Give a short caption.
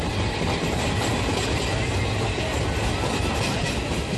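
Local passenger train running at speed, its wheels clattering over the rail joints in a run of sharp clicks over a steady low rumble, heard from an open window of the coach.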